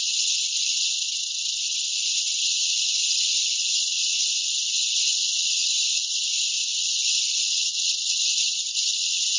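Rattlesnake shaking its tail rattle in a continuous, steady high-pitched buzz: the snake's defensive warning.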